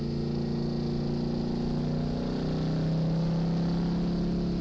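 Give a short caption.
1973 Datsun 240Z's engine heard from inside the car at speed on a race track, its pitch climbing and dropping again and again as it is driven through the gears between corners.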